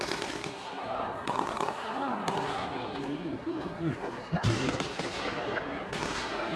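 Scattered blank gunfire from re-enactors' rifles and submachine guns: about half a dozen single shots, the loudest about four and a half seconds in. Spectators' voices are heard between the shots.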